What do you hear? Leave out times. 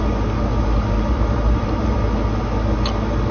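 Steady mechanical hum with a few faint short clicks scattered through it.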